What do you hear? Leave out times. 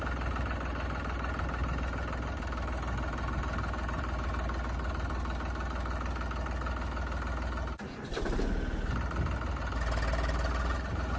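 Tractor engine running steadily with a deep, low throb.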